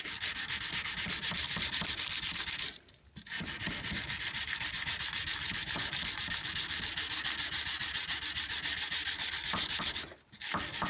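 Oiled 120-grit sandpaper rubbed by hand in rapid back-and-forth strokes along a steel knife blade, making a steady scratchy hiss that pauses briefly about two and a half seconds in and again near the end. This is the second grit stage, refining the scratches left by the 80 grit.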